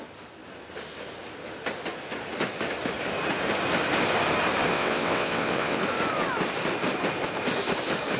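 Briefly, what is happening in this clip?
Steam-hauled passenger train passing and running away, its wheels clicking over the rail joints.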